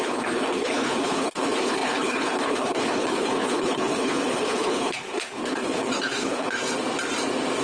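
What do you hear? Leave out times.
Large aluminium biryani pot boiling hard over a gas burner: a loud, steady rushing noise. Irregular metallic knocks of the ladle against the pot are heard now and then.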